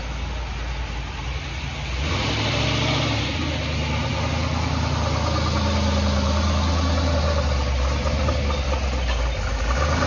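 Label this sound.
car engine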